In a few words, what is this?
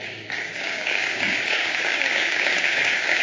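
applause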